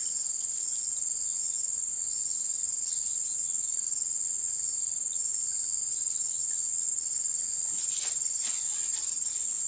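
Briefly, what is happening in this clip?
Steady, high-pitched insect chorus: a continuous shrill drone from insects in the vegetation, unbroken throughout.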